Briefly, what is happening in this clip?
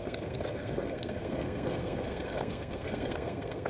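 Mountain bike riding down a dirt forest trail: a steady rumble of the tyres rolling over the ground, with scattered sharp clicks and knocks as the bike rattles over bumps.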